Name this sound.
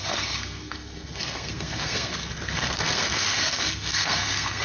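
plastic bag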